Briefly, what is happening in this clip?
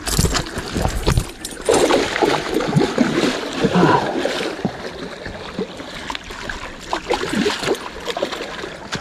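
Water splashing and sloshing in several separate bursts as a hooked musky is brought in and handled in the shallows at the bank's edge.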